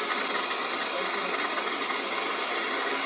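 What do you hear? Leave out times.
Handheld MAP-gas torch (Bernzomatic) burning steadily, its flame a continuous even hiss, while copper refrigerator tubing at the filter dryer is brazed.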